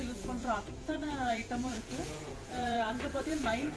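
A woman talking, with a steady hiss behind her voice.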